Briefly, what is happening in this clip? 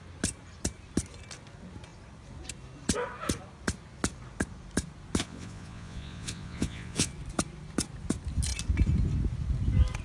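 A cleaver blade knocking into and shaving the rind off a sugarcane stalk.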